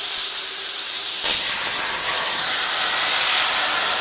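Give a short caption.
CNC plasma cutter torch cutting steel plate: a loud, steady hiss of the plasma arc and its air jet, starting abruptly as the arc strikes. The lower part of the sound shifts a few times as the torch moves along the cut.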